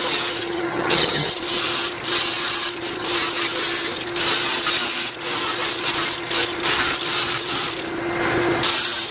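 Electric power sander running on fiberglass, grinding down the hull's patches and holes. Its motor hums at a steady pitch while the scraping of the pad on the glass swells and fades as it is worked over the surface.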